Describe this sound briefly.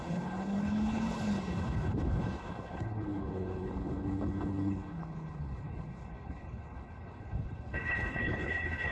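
Street traffic with a car passing and its engine note rising and falling.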